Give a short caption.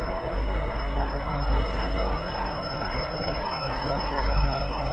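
A Class 66 diesel locomotive's EMD two-stroke V12 engine running with a steady low rumble as the locomotive moves slowly along curved platform track.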